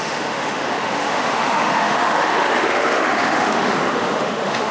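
A passing vehicle's steady rumble, swelling to its loudest about three seconds in and then fading away.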